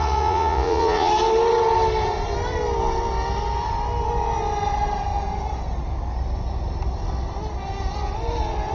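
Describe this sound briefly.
Electric motors and propellers of an OFM Hyper 330 racing quadcopter in flight.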